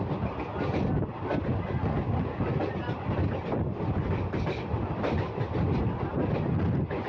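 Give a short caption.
Passenger train running along a railway bridge, heard from an open coach window: a steady, loud rumble of the coaches with irregular clatter of the wheels on the rails.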